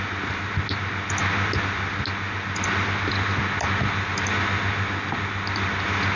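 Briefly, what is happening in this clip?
Scattered, irregularly spaced clicks of a computer mouse and keyboard as edge loops are selected, over a faint steady low hum.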